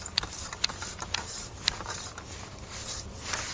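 A telescoping extension pole, with a rake taped to its end, being handled and extended: about four sharp clicks roughly half a second apart, with sliding and rustling sounds.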